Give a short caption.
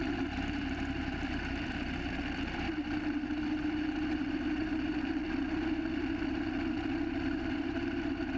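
Onboard sound of a 1930 Terrot 350 HST's single-cylinder engine under way.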